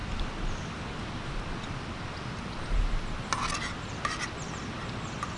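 Food sizzling in a pan with a steady hiss, with two short scrapes of a spoon stirring it about three and four seconds in.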